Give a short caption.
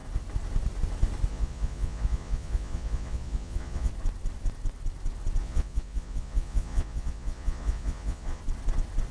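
Paintbrush scrubbing oil paint onto a stretched canvas in quick short strokes.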